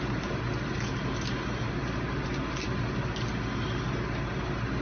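Steady low background hum with a few faint clicks.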